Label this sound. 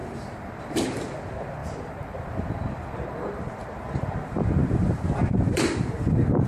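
golf club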